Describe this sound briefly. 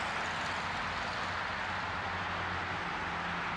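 Steady, loud roar of vehicle noise.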